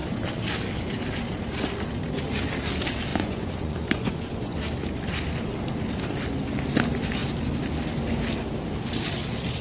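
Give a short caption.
Footsteps crunching through dry fallen leaves on a woodland path, walking at an even pace.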